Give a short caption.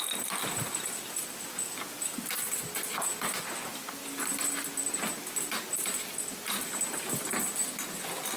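Two kittens batting at a plastic ball-in-track cat toy. It gives scattered light clicks and knocks as paws hit the plastic and the ball rattles round the track.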